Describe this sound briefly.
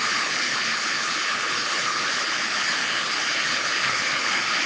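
Triang or Lima model railway trains running on the layout: a steady whirr of small electric motors and the rumble and clatter of wagon wheels on the track.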